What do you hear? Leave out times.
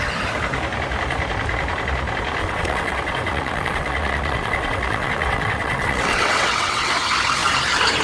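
Truck driving sounds for toy trucks passing by.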